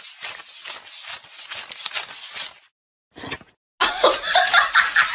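A thick stack of paper banknotes riffled and flicked, a soft quick rustling. About three and a half seconds in, loud laughter starts in rapid bursts, about three a second.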